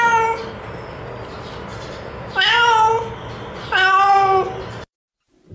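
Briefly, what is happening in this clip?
Domestic cat meowing over and over.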